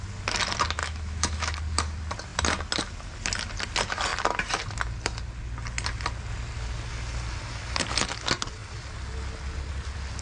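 Snail shells clattering against a metal basin and against each other as a metal spoon stirs them, in irregular runs of sharp clicks.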